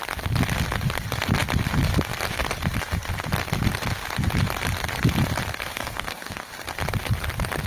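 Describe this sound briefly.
Rain falling steadily, a constant hiss.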